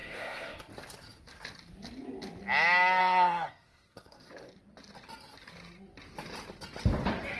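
Young Turkish dumba (fat-tailed sheep) ram lamb bleating: one loud bleat about a second long, around two and a half seconds in, and another starting right at the end.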